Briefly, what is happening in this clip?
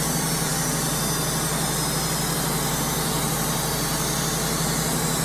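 Wood-Mizer LT35 portable sawmill running steadily, its engine driving the band blade and the debarker, with a constant low hum and no change in level.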